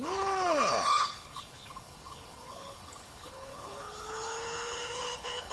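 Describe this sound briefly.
Domestic chickens clucking.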